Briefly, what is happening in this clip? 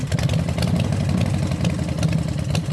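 Motorcycle engine idling steadily with a fast, even pulsing beat.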